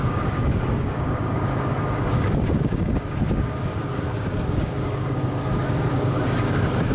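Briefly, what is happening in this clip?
BNSF freight train's diesel locomotives approaching with a steady low engine drone.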